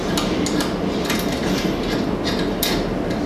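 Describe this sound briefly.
Irregular small clicks and taps of hose fittings being handled and pushed onto the processor's flow cell as the working-liquid lines are reconnected, over a steady low hum.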